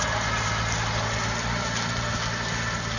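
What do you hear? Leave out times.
John Deere tractor's diesel engine running steadily under load while it pulls a cotton stalk pulling machine through the field.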